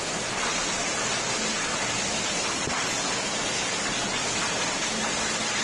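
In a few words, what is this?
rain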